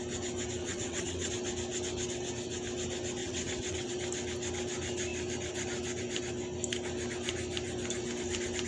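A green colouring pen or crayon scribbling fast back and forth on the page of a small spiral notebook, a steady run of scratchy strokes as the page is coloured in.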